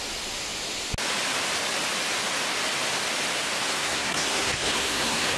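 Steady rushing noise of a waterfall pouring down a wall of basalt columns, turning louder and brighter about half a second in.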